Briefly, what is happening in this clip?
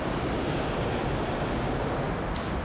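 Steady, loud rush of river water pouring over a lock-and-dam.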